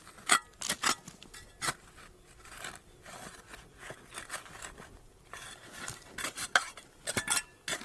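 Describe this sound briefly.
Hard metal objects clinking and knocking together in many sharp, irregular strikes, a few of them ringing briefly.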